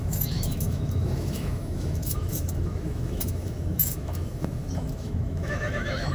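Steady low room hum with scattered light clinks and clicks.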